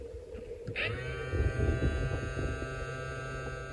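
A click about a second in, then a faint steady buzzing tone with many overtones from a Snap Circuits SCR noise circuit as it is switched back on to reset it.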